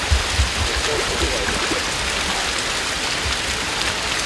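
Shallow creek water running steadily over a riffle, with occasional low bumps underneath.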